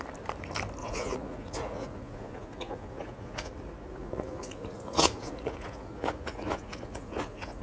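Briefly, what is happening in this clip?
Close-miked eating by hand: chewing and crunching on fried fish and rice, with irregular sharp mouth clicks throughout.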